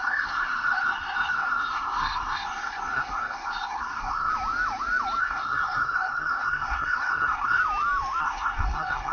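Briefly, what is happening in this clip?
Emergency vehicle sirens, two at once.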